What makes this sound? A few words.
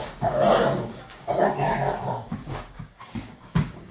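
dog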